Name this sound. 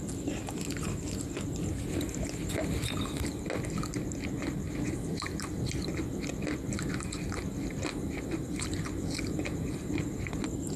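chewing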